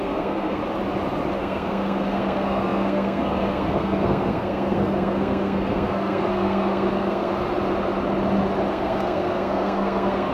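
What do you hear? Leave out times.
Steady machinery hum from a passing 20,000-TEU container ship, with one strong low tone over a wash of noise.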